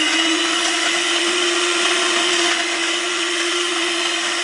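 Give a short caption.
Electric hand mixer running at one steady speed, its twin beaters whisking a thin cream-and-milk mixture in a bowl.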